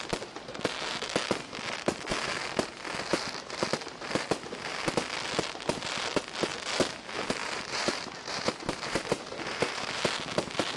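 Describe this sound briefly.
Aerial fireworks display going off without pause.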